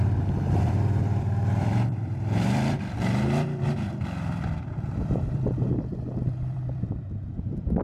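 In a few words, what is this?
truck engine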